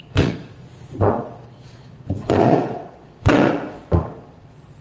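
Lumps of stoneware clay set down on a wooden worktable and a kitchen scale: five dull thuds over about four seconds, as clay is weighed out for one mug.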